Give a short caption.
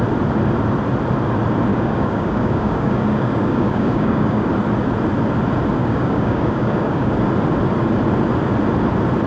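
Steady road and engine noise inside a vehicle's cabin as it cruises along a paved highway, tyres running on asphalt at an even speed.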